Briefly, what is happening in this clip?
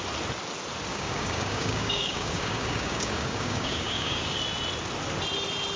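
Steady rain hiss on a city street with traffic, broken now and then by short high beeps.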